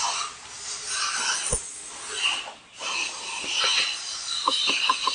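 Rasping as a piston-ring compressor band is tightened around a piston, then a run of quick light taps, about five a second, as a hammer handle drives the piston and rings through the compressor into a cylinder of a Hyundai D6DA diesel block.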